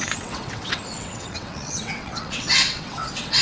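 Birds calling: faint high chirps, then a series of louder calls starting about two and a half seconds in.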